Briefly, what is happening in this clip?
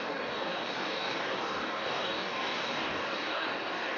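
Fixed-wing aircraft engines running steadily: a continuous rush of noise with a thin, steady high whine.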